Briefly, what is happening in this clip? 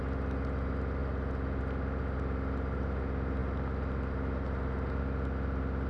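A heavy vehicle's engine running steadily at idle, with a strong deep rumble.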